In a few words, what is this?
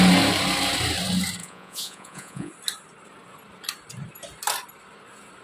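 sewing machine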